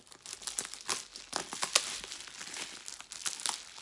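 Bubble wrap and plastic packaging crinkling and rustling as it is handled and pulled open, with a few sharper crackles in between.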